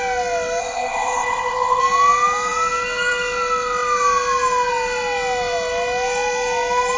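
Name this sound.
siren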